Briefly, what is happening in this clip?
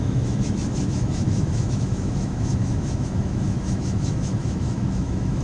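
Steady low rumble of idling traffic, heard from inside a stopped car.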